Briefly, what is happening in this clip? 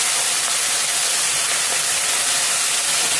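Chopped onion sizzling in hot melted butter in a frying pan, a steady hiss.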